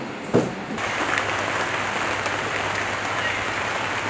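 A single knock about half a second in, then steady rain falling on wet stone paving, an even hiss.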